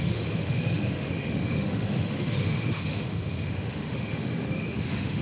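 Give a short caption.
Insulating glass production line running: a steady low mechanical rumble with faint steady hum tones. Short hisses come through it a few times.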